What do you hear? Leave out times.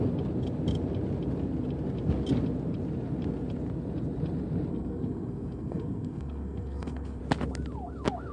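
Steady engine and road noise inside a moving car.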